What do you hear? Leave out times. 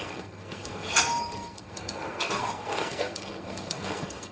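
Kitchen counter handling: scattered soft knocks and rustles.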